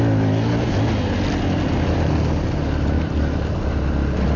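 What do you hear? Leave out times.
Dual-sport dirt bike engines running steadily under way, heard from on the rider's own bike.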